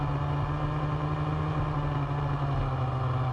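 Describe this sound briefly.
Two-stroke chainsaw running at full throttle, cutting through a log.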